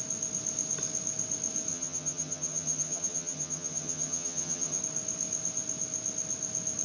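Steady high-pitched insect chirping, a fast even pulsing trill running throughout, with a faint low hum underneath.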